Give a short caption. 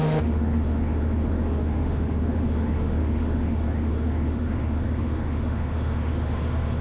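Malibu 21 VLX wakesurf boat's inboard engine running steadily at surf speed, with water rushing in the wake.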